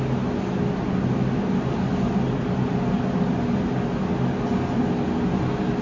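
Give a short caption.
Steady low hum of a room with running equipment.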